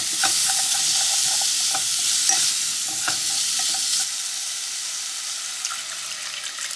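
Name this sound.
frying food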